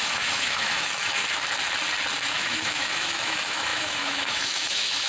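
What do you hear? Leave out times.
Masala-and-flour-coated pomfret slices sizzling in shallow oil on a hot iron dosa tawa.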